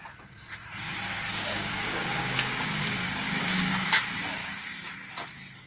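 A motor vehicle passing by: its engine and road noise swell about a second in and die away over the next four seconds. A sharp click is heard about four seconds in.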